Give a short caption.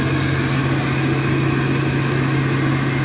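Steady drone of an electric air blower running without change.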